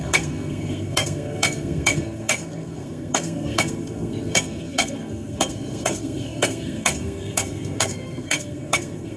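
Blacksmith's hammer striking hot steel bar on an anvil in a steady rhythm of about two blows a second, each blow with a short ring. The bar is being drawn out into a taper with the toe of the hammer.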